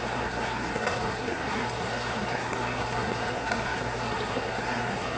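Hottop coffee roaster running with a steady mechanical hum from its motor and fan, with a couple of faint sharp pops from the beans as first crack begins.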